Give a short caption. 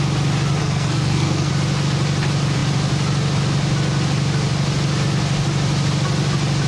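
Tow boat engine throttling up to pull a hydrofoil water-skier up out of the water.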